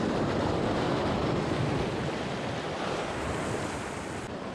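Small ocean waves breaking and washing over a rocky shoreline. The surge of surf is loudest in the first second or so, then eases.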